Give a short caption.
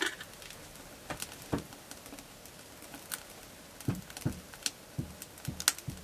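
Birch logs and birch bark catching fire in a Russian stove's firebox: faint, irregular crackling and popping that grows denser as the fire takes hold.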